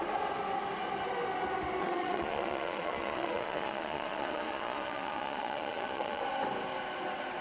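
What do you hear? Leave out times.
Traction motors and inverter of a JR East E233-series motor car (MoHa E233-4) whining as the train runs, several tones sliding slowly down in pitch over the wheel and running noise: the train is slowing.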